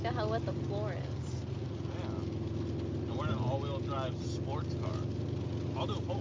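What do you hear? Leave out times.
A car's engine and road noise, heard from inside the cabin while driving.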